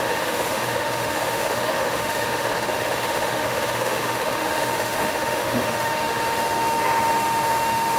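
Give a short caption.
8mm movie projector running: a steady motor whir with a fast, even clatter from the film transport.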